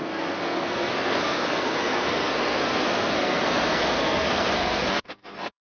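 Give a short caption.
Steady rushing noise that builds slowly.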